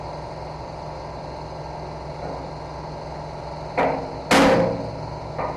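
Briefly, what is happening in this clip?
Hammer striking a steel chisel to knock plasma-split nuts off the bolts of a skid steer bucket's cutting edge.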